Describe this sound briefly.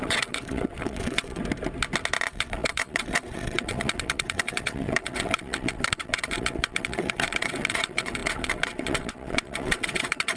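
Iceboat under sail: a loud, continuous rumbling rush from the runners skating over the ice and the boat's frame, thick with rattling clicks, mixed with wind buffeting the boat-mounted microphone.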